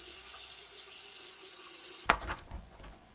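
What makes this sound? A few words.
sink faucet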